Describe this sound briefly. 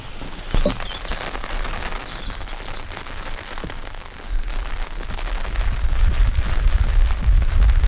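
Steady rain pattering.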